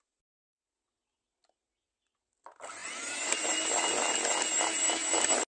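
Electric hand mixer starting up about two and a half seconds in and running steadily with a whir, its beaters creaming butter and sugar in a steel bowl. The sound breaks off abruptly for a moment near the end and then starts again.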